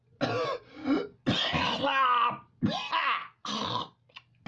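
A man coughing and hacking to clear his throat in a loud run of about six harsh bursts, the longest lasting about a second, bringing up phlegm.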